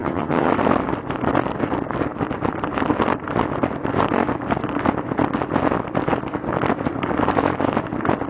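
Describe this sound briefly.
Riding noise of a road bike picked up by a handlebar-mounted camera: a steady rumble of tyres on tarmac with frequent rattling clicks and knocks as the bike and mount jolt over the road surface.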